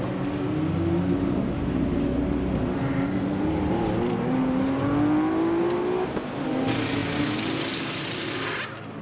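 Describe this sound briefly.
Race car engines running in the pit lane, several engine notes rising and falling in pitch as cars pass and rev.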